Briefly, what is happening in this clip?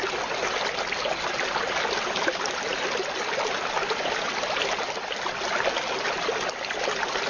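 Stream water running and splashing over rocks, a steady rush with no breaks.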